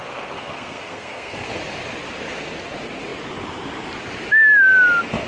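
Steady rush of fast-flowing canal water with some wind on the microphone. About four seconds in, a short high whistle falling slightly in pitch, the loudest sound, then a small splash as the thrown fishing magnet lands in the water.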